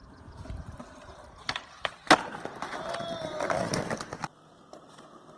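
Skateboard wheels rolling over rough concrete, with several sharp board clacks; the loudest is a hard slap about two seconds in. The rolling noise cuts off suddenly about four seconds in.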